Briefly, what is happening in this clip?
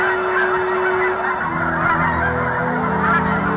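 A large flock of Canada geese honking, a dense, unbroken chorus of many overlapping calls.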